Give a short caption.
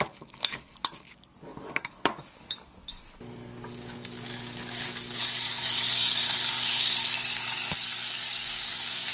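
A spoon clicking and scraping against a glass mug as a soy-sauce dressing is stirred with chopped onion, in irregular clinks.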